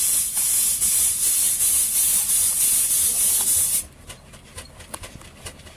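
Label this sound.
steam roller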